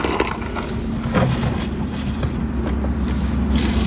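Loose coins clinking and jingling as they are handled and counted by hand, in scattered small clinks with a louder cluster near the end.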